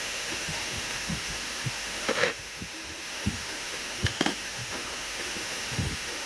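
Hand tools and small metal horn parts knocking and clinking on a metal workbench during a snail horn repair: a short clatter about two and a half seconds in and a couple of sharp clicks about a second and a half later, over a steady background hiss.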